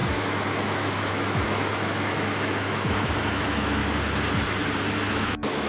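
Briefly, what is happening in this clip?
KC-130J turboprop aircraft engines running on the flight line: a loud steady rush of noise over a low hum.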